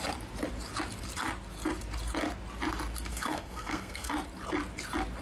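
Hard ice being chewed, crunching between the teeth close to the microphone in a steady rhythm of about two or three crunches a second.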